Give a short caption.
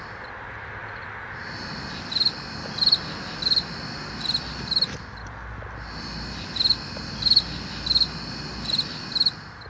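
A cricket chirping.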